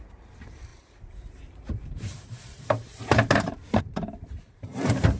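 Knocks and scuffs from a boat's vinyl rear seat cushion being gripped and lifted off its base, in several clusters, the loudest a little past two and a half seconds in and about four and a half seconds in.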